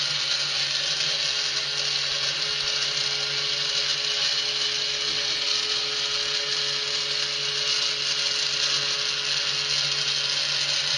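K'nex battery motor running steadily, turning a Ferris wheel through a small red gear that meshes with the plastic gear chain round the wheel's rim: an even, unbroken mechanical whir.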